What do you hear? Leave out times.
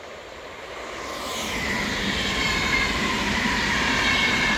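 VR electric passenger train passing at speed.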